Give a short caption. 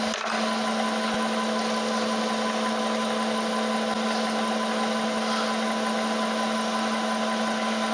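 Milling machine running with a steady hum, spinning a 5 mm carbide end mill.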